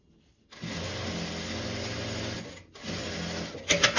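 Sewing machine stitching a zipper seam: it starts up a little under a second in, runs steadily for about two seconds, stops briefly, then runs again more quietly until just before the end.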